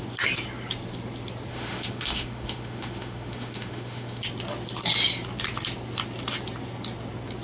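Plastic chocolate-bar wrapper being torn open and crinkled by hand: faint, scattered crackles and rips, with one sharper snap just under half a second in.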